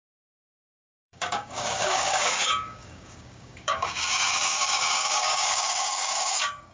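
A tool rasping across wood in two strokes: a short one about one and a half seconds in, then a longer one from about four seconds in that cuts off sharply near the end.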